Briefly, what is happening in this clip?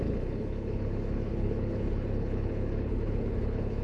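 A tractor engine running steadily.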